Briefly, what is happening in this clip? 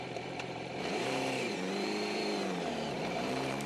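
Racing motorcycle engine heard from a camera mounted on the bike, running at low revs with the throttle opening and closing gently.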